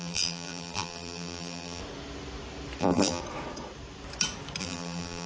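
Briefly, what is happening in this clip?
Metal spoon scraping and clinking against a glass mug of yogurt.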